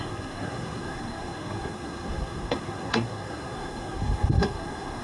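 Hand tools being handled against plastic shed siding: two sharp clicks about halfway through and a few dull knocks a little later.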